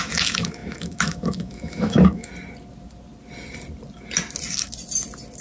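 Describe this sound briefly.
A spoon stirring a thick yogurt and cottage-cheese mixture in a glass bowl.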